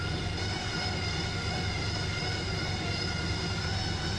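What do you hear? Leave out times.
Road bike tyres spinning on Tacx rollers under steady pedalling: a loud, steady whining drone of several tones, whose pitch creeps up slightly as the speed builds.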